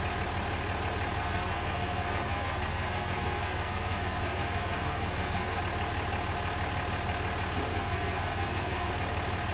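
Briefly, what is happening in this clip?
Dodge pickup's diesel engine idling steadily.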